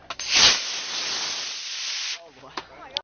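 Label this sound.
rocket motor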